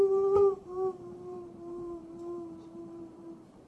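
A voice humming one long, steady note. There is a short break just under a second in, and the note is loudest at the start.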